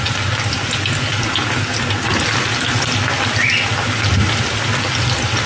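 A fresh batch of eggplant cubes frying in hot oil in a pan: a steady sizzle sprinkled with small crackles and pops.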